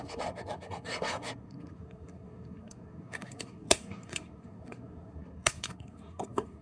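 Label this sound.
paper scraping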